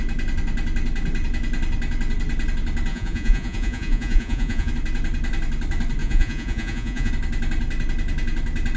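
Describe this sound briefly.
ER2 electric train running: a steady rumble with a few held tones from its machinery.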